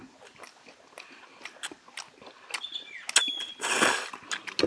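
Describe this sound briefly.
People slurping thin wheat noodles.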